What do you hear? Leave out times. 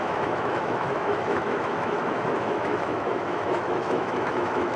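O-gauge toy trains running on three-rail track: a steady rolling rumble of wheels and motors.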